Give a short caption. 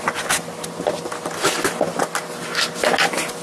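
Tack sponge rubbing cream over a black leather riding boot.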